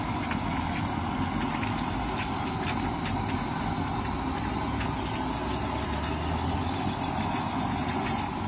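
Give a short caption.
Dozens of boiled eggs frying in shallow oil on a large flat griddle, the oil sizzling and crackling steadily over a continuous low rumble.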